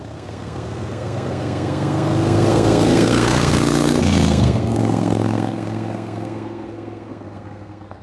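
A motor vehicle's engine driving past: it swells up from quiet to a peak about three and a half seconds in, drops in pitch as it passes, then fades away.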